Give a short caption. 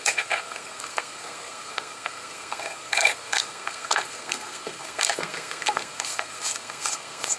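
Irregular small clicks and taps of hard plastic and metal parts being handled as a handle mount is fitted onto a camcorder's accessory shoe and its thumbscrew worked, coming in clusters with short pauses between, over a faint steady high tone.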